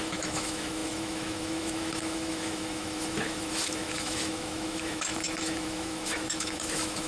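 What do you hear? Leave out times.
Scattered sharp metal clicks, about a dozen, some doubled, from a torque wrench and socket tightening the camshaft carrier nuts on a VAZ 2111 8-valve cylinder head to 20 N·m.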